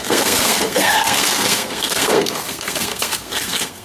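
Clear plastic sheeting crinkling and rustling in several bursts as a VW Beetle gearbox casing is turned over on it.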